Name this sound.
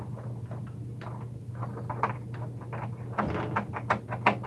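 taps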